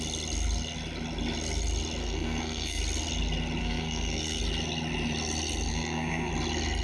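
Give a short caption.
CASE 450 DX mini tandem-drum road roller's engine running steadily as the machine drives across turf, growing louder as it approaches.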